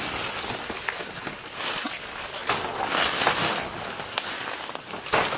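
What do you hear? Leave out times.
Footsteps and rustling of someone pushing through dense undergrowth: dry leaves crunching underfoot and leaves and twigs brushing past close to the microphone, making an irregular crackling.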